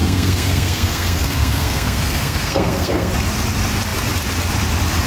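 Sliced beef sizzling in a wok as it is stir-fried with a metal spatula, with a steady low rumble underneath.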